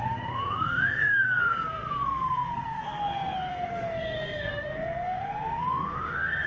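Fire engine siren wailing: the pitch rises over about a second and a half, then falls slowly over about three and a half seconds, and the cycle repeats once, over a low rumble.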